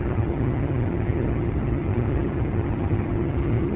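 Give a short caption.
Budapest HÉV suburban electric train running along the track at a distance, heard as a steady low rumble with no distinct clicks, squeal or horn.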